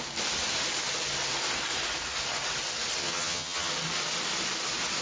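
Thin plastic bag crinkling and rustling as hands work it open to unwrap a remote control, with a couple of sharper crackles about one and a half and three seconds in.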